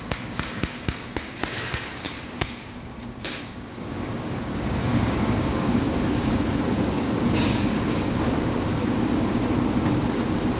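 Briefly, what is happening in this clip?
CNC fiber laser cutting machine running over steel plate: a steady rushing noise.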